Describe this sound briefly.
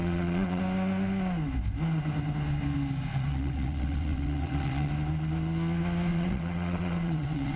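Racing kart engine heard onboard at racing speed, its pitch climbing along the straights and falling off as the driver lifts for the corners.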